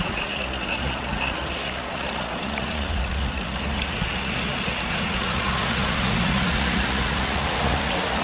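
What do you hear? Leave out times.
Steady road traffic noise from vehicles running on the road beside a cycle track, heard from a moving bicycle.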